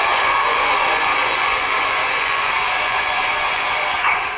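Sound decoder of a PIKO TT Class 55 steam locomotive model playing its injector sound: a steady hiss of steam that cuts off near the end.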